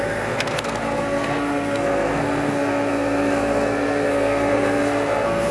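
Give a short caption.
Bradley fighting vehicle's Cummins V8 turbo-diesel running steadily close by, with a level whining tone over the engine noise.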